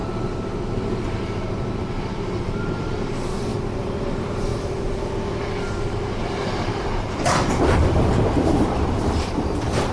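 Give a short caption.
Tokyo Metro 6000 series armature-chopper electric train running and slowing.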